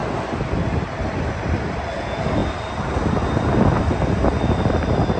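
Bombardier Flexity Outlook low-floor streetcar rolling past close by on street track: a steady rumble of wheels and motors mixed with street traffic, with a faint high whine in the middle.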